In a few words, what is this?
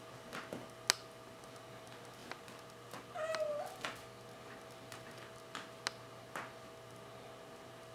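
cat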